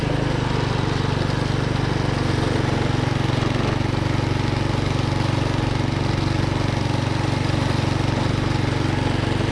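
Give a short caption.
Small gas engine of a homemade track sled running steadily near full throttle under load, a constant drone with no change in pitch. The clutch and belt drive are slipping, as the rider puts it, so the sled is at about its top speed.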